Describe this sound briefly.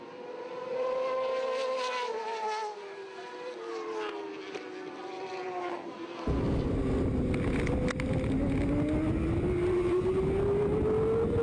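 600cc racing motorcycle at speed, heard from an onboard camera: the engine pitch sweeps down and back up through the corners over heavy wind rush.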